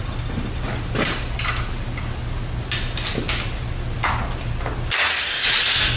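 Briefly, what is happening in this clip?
A few scattered sharp clicks and knocks of hand tools and metal parts as the output speed sensor is unbolted and pulled from a Ford 6F35 transmission case.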